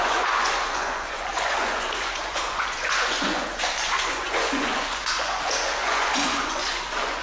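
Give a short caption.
Pool water splashing and churning in irregular surges as arms sweep back and forth through it at chest height.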